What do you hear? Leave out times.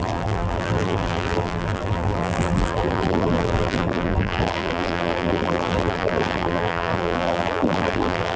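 Rushing whitewater churning around a kayak running a class II rapid, with the splash of paddle strokes, swelling louder and softer as the boat passes through waves. Wind buffets the microphone.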